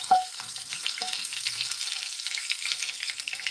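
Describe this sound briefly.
Hot oil sizzling in a frying pan of cubed beef liver just taken off the heat, with irregular sharp knocks of a wooden spatula against the pan as the pieces are scraped out onto a plate.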